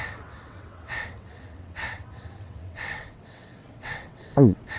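A voice giving short breathy gasps, about one a second, then a single loud yelp that falls steeply in pitch near the end.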